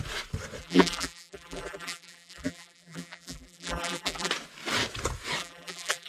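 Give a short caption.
Cardboard box flaps and foam packing being handled and pulled out: irregular rustling and scraping with a few sharper knocks.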